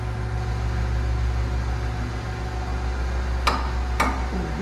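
Steady low hum of the repair shop, with two sharp metallic clicks about half a second apart near the end, from hand tools working on a Ford F-150's front brake caliper bracket bolts.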